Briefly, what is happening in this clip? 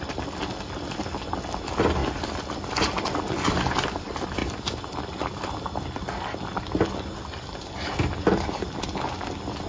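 Pot of nurungji seafood soup bubbling at a steady boil, with many small pops, as the scorched rice softens and swells in the broth.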